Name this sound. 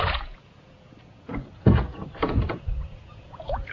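fish splash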